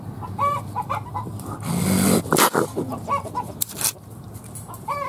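Chickens clucking in short, scattered calls, with a short rush of noise ending in a sharp knock about halfway through and two more clicks soon after.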